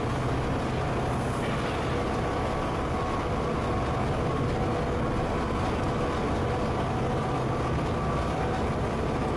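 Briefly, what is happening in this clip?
Cab noise of an EMD WDG4D diesel-electric locomotive running at about 100 km/h: its two-stroke V16 diesel engine drones steadily over wheel and track noise.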